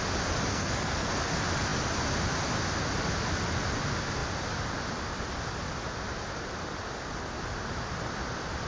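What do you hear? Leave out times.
Steady rushing wind noise from airflow over a camera mounted on an aircraft in flight.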